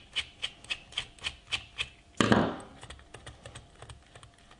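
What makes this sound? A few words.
spoke nipple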